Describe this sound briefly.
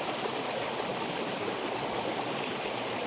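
Steady rush of a shallow mountain stream running over stones.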